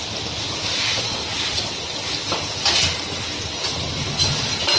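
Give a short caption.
Minced chicken frying in oil and vinegar in a non-stick pan, a steady low sizzle.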